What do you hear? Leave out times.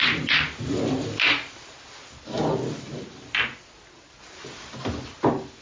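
Pool balls being handled and set together on a small home pool table: sharp clacks of ball striking ball.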